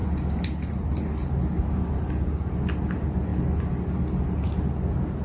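A steady low drone, with scattered light clicks and taps as small plastic parts of an LED light bracket are handled.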